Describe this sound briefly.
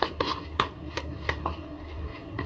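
A teaspoon tapping and scraping inside a small stainless-steel bowl, knocking grated orange zest out into a glass bowl of flour.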